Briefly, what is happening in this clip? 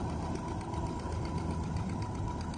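Kubota DC93 rice combine harvester running while it harvests, its diesel engine and threshing machinery a steady mechanical drone that slowly fades as the machine moves away.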